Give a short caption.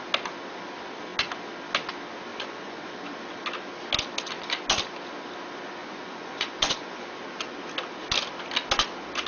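Computer keyboard keys clicking, sometimes singly and sometimes in quick runs of several presses, while stepping through BIOS setup menus. A steady hum runs underneath.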